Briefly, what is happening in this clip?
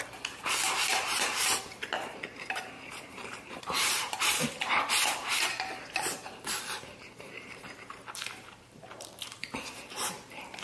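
Wooden chopsticks clicking and scraping against a stainless steel bowl as rice is shovelled into the mouth, in quick irregular runs, with some chewing.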